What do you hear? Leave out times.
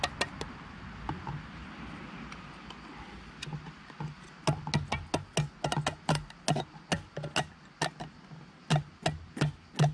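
Tin of tuna being opened by hand: a series of sharp metallic clicks.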